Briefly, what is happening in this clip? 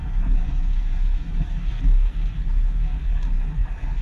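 Gusty wind buffeting the microphone aboard a sailboat under way, with the rush of water along the hull.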